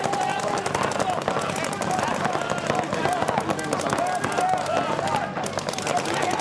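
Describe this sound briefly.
Paintball markers firing in rapid, continuous strings, several guns at once, with voices shouting over the shooting.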